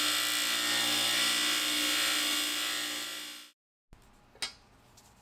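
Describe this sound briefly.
Bench grinder running with a polishing wheel, a steel screwdriver blade pressed against the wheel: a loud, steady whine with many tones.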